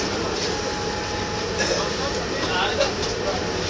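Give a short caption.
Ship's onboard machinery running with a steady, loud drone and a thin constant tone above it.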